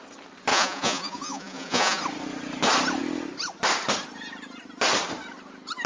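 Aerial fireworks firing and bursting overhead: a series of sharp bangs, roughly one a second.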